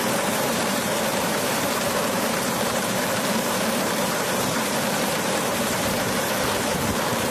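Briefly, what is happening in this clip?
Strong storm wind blowing in a windy rainstorm, heard as a loud, steady, even rush.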